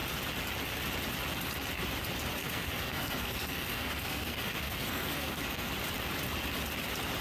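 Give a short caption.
Steady rain falling, with an occasional sharper tick of a single drop.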